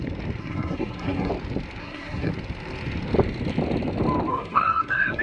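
Wind buffeting the microphone over the rumble of bicycle tyres rolling on rough, cracked asphalt, with occasional knocks from bumps. About three and a half seconds in, a short whistle of a few notes climbs in pitch.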